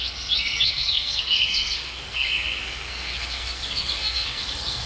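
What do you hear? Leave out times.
Oil sizzling and bubbling in a frying pan, with birds chirping repeatedly in the background.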